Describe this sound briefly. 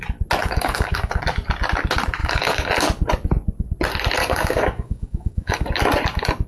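Toy packaging being handled and opened: irregular clicks and taps with several longer stretches of rustling.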